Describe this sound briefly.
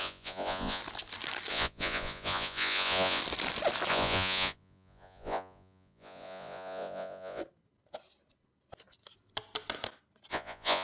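Cube packaging being opened.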